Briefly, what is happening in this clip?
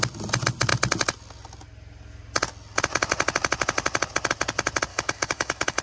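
Homemade airsoft BB marker driven by a Polarstar compressed-air engine, firing BBs in sharp shots.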